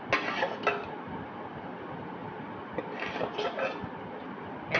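A metal spoon clinking against a serving bowl: two sharp clinks in the first second, a short run of them about three seconds in, and two more near the end, over a steady background hiss.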